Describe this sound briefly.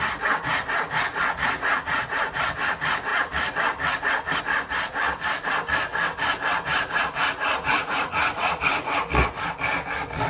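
A wood lathe runs with a steady motor hum while a wooden block is pressed against the spinning stock.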